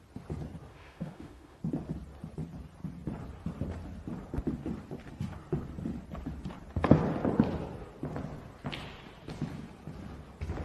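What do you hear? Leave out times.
Footsteps on a hard floor scattered with rubble and debris, an irregular run of thuds and small crunches.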